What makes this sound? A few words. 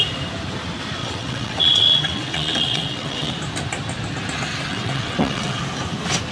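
traffic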